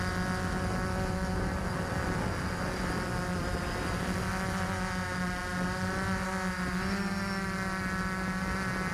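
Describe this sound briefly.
DJI F450 quadcopter's four electric motors and propellers buzzing steadily, picked up by the camera mounted on the drone itself.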